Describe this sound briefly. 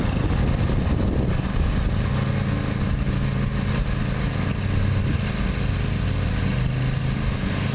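John Deere Z235 zero-turn mower's 20-horsepower engine running steadily at mowing speed, with the deck blades cutting grass.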